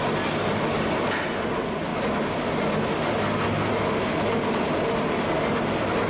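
Mobile gold and diamond washing plant running: its jig and electric water pump give a continuous mechanical noise with a steady hum underneath.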